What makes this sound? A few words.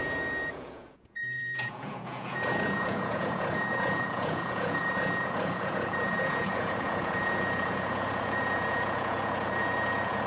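truck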